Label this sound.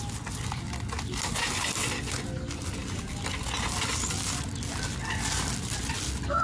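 rooster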